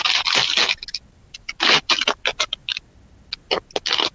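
Clear plastic packaging around a pack of paintbrushes crinkling and clicking as it is picked up and moved. It comes as a run of short, irregular rustles and clicks.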